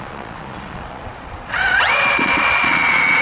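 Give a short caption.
Cordless drill-driver driving a screw into a softwood 2x3 stud.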